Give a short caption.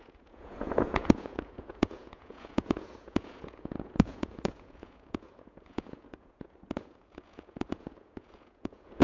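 Fireworks rockets and firecrackers going off.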